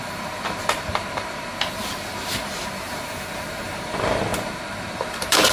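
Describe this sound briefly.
Scattered light plastic clicks and taps as a hand handles a Lego Batmobile model.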